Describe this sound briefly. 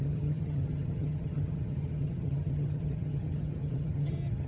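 Combine harvester engine running with a steady low drone, heard from the cab while the unloading auger runs.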